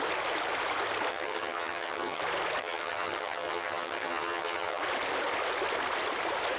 中路坑溪, 桃米里 Puli Township - Sound streams
Sound streams
Zoom H2n MS+XY